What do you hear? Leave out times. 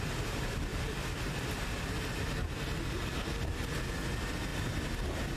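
Hong Kong Peak Tram funicular car running on its rails, heard from inside the cabin as a steady rumble.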